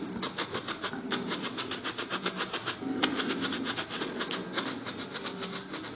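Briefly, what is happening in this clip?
Hand-sanding the edge of a small hole in a laser-cut wooden engine part with fast, steady back-and-forth scraping strokes.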